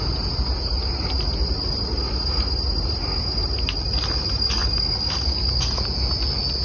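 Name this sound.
insects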